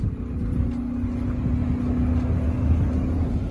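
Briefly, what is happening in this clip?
Heavy diesel engine of a DSNY sanitation truck running close by: a steady low rumble with a held hum over it, a few short knocks, and wind on the microphone.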